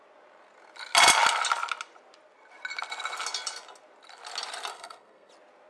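Frozen blueberries poured into a stainless steel bowl, clattering and rattling against the metal in three pours, the first the loudest.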